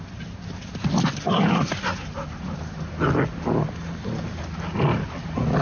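Puppies barking in play, several short bursts, the loudest about a second in.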